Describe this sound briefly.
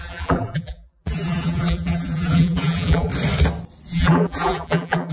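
Knife cutting and scraping yellow melon flesh on a wooden cutting board, with knocks and thunks against the board, in short snippets broken by abrupt cuts to silence.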